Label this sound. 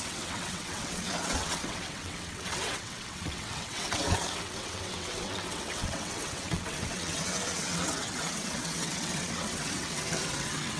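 water splashing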